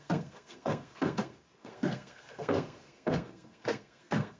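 Footsteps at a steady walking pace, about two sharp steps a second.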